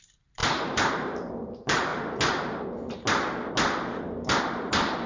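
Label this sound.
pistol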